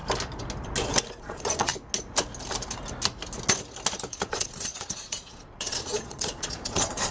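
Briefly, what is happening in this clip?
Sheet-steel parts of a dismantled microwave magnetron clinking and knocking against each other and the workbench as they are handled.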